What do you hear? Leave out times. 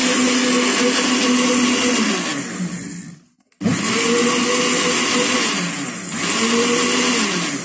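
Electric countertop blender beating liquid cake batter of eggs, sugar, milk and oil, its motor running at a steady high speed.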